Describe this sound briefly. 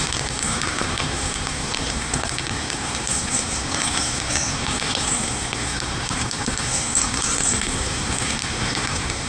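Small wood fire crackling, with irregular sharp pops and snaps. Thin, high bird calls chirp now and then.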